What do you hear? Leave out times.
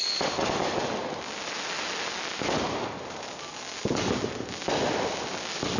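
Consumer aerial fireworks going off in quick succession: repeated bangs of bursting shells with crackling between them.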